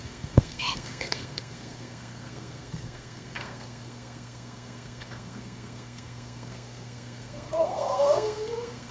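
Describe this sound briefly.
A person's wordless, high wavering vocal cries.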